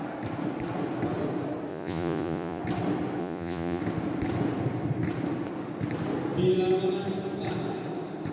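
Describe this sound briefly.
Repeated sharp hits of badminton rackets on the shuttlecock, echoing in a large sports hall, over a steady murmur of voices.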